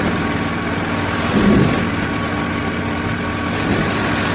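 Anak Krakatau volcano erupting: a continuous rumble from the eruption column, swelling briefly about one and a half seconds in.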